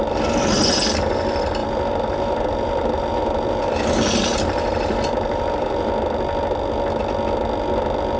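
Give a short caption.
Bench drill press running with a steady motor hum.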